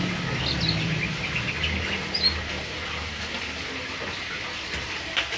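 Hill myna giving a few short, high chirps and whistles in the first half, then quieter. A sharp click sounds about five seconds in.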